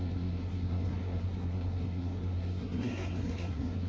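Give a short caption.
Alexander Dennis Enviro400 double-decker bus running under way, heard inside the lower-deck cabin.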